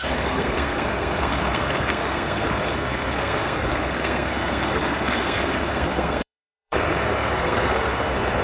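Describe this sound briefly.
Steady rush of a shallow river flowing over stones.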